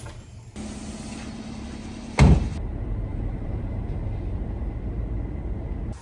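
A car door shuts with a loud thud about two and a half seconds in, followed by the steady low rumble of the car heard from inside the closed cabin.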